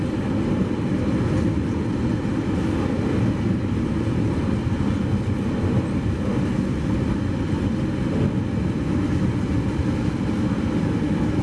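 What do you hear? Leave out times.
Empty container and log wagons of a freight train rolling steadily past on the rails, a continuous low rumble of wheels and wagons.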